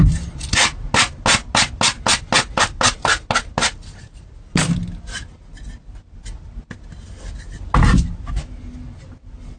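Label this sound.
sandpaper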